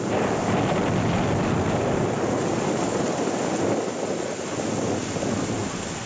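Sea surf breaking and washing around rocks, a continuous rushing that swells over the first few seconds and eases slightly toward the end, with wind buffeting the microphone.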